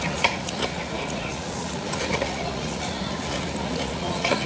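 Spoon and fork clinking now and then against bowls and plates during a meal, over a steady background rumble.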